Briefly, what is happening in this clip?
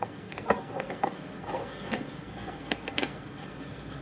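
Steel ratchet adaptor head for an interchangeable-head torque wrench clicking and clunking metal on metal as it is handled and slotted into the wrench's end fitting.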